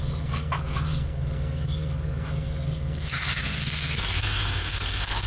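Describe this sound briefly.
Idli-batter medu vada frying in hot oil in an aluminium kadai: a low steady hum with faint wet handling sounds.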